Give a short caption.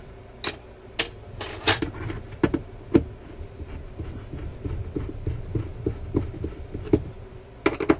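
Screwdriver and small screws handled and driven into a wooden record-player case.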